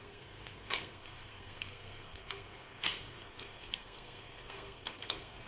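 Herbal oil with turmeric and a betel leaf stem sizzling faintly in a small steel ladle over a gas burner. A metal spoon clicks sharply against the ladle a few times as it stirs.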